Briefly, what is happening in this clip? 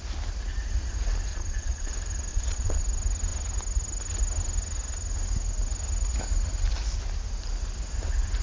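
Footsteps on grass with the low rumble of the handheld microphone moving, while an insect trills steadily at a high pitch.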